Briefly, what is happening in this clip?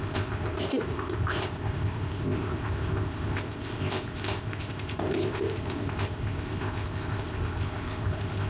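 A pot of soup bubbling steadily on a gas stove.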